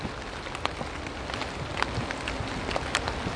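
Steady outdoor hiss with scattered light ticks and taps, the patter of a forest floor covered in dry leaves.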